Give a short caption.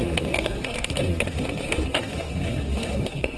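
Mountain bike riding fast down a dirt trail: tyres rumble steadily over the dirt, with wind buffeting the microphone. A few sharp knocks come as the bike goes over bumps.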